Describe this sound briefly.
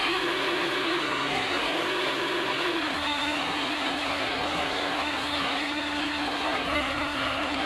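Drag boat's engine heard on board, running loud and steady at speed.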